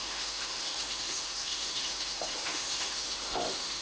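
Coconut sauce sizzling and bubbling in a frying pan with a steady hiss. A wooden spoon stirring it gives a couple of light knocks in the second half.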